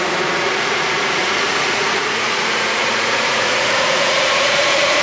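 Toyota Hilux 3-litre D4D turbo-diesel running on a chassis dyno, its rear wheels turning the rollers. A steady rushing noise, with a tone that climbs slowly through the second half as the speed builds.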